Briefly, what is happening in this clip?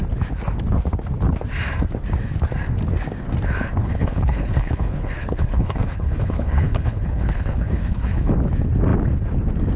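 Wind buffeting a head-mounted action camera's microphone at a gallop, a steady loud rumble, with the horse's galloping hoofbeats underneath.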